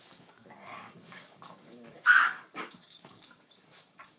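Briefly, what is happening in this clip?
Two dogs play-fighting over a rope toy.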